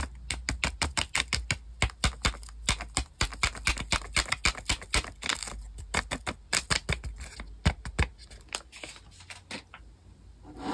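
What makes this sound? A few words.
paper packet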